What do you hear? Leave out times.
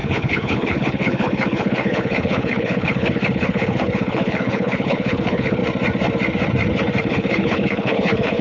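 Small petrol engine running a belt-driven chaff cutter, whose spinning bladed flywheel chops green fodder stalks in a fast, even rhythm over the engine's steady running.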